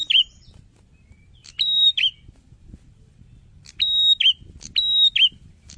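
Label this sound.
songbird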